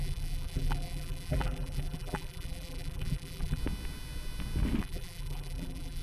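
Irregular footsteps and a few knocks from handling a camera while walking, over a steady faint background hum.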